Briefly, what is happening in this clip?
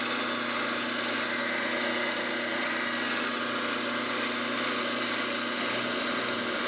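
Milling machine cutting a V-groove across a metal jaw block.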